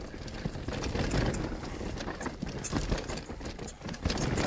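Mountain bike descending a rough, steep trail at speed: tyres rumbling over dirt and roots, with frame, chain and suspension rattling in irregular clatters.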